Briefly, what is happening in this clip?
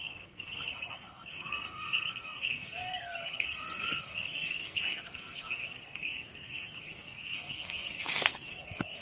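A steady chorus of insects.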